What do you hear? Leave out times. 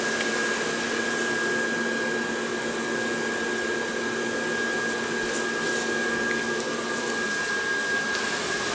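Blower fan of an inflatable igloo lawn ornament running with a steady whir and a constant high whine.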